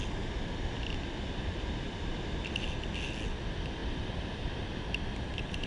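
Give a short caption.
Steady rushing noise of water pouring through a dam spillway.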